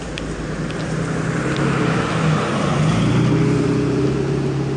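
A motor vehicle's engine running with a steady low hum, growing louder to a peak a little past the middle, then easing off.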